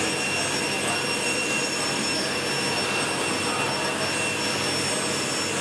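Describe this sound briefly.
CNC milling machine cutting an injection-mold plate with an end mill under flood coolant.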